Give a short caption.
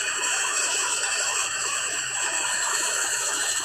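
Concrete mixer machine with material lift running steadily: a low engine drone under a continuous rattle.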